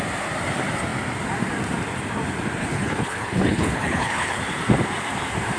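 Wind buffeting a phone's microphone in gusts over the steady wash of surf breaking on a sandy beach.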